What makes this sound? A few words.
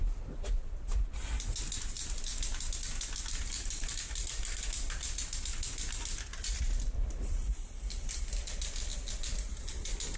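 spray can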